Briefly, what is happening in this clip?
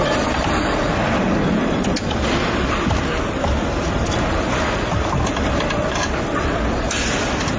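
Irregular plastic clicks and light knocks as a car's centre console is pushed and fitted into place by hand, over a steady factory background noise.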